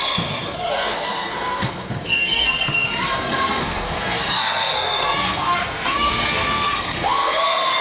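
Indoor volleyball rally on a wooden court: sneakers squeaking repeatedly as players move, mostly in the second half, with the sharp knocks of the ball being played.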